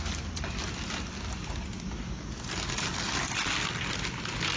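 Black plastic garbage bag crinkling and rustling in gloved hands as slime is tipped into it from a plastic box. The crinkling is faint at first and grows louder over the second half.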